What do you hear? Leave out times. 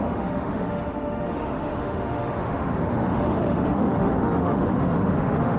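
Jet roar of a Boeing 747-400's four turbofan engines on landing approach, with a faint high whine.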